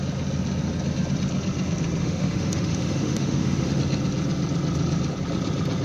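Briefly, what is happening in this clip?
Desktop 3D printer printing a part: its stepper motors buzz steadily as the print head and bed move, with a few light clicks.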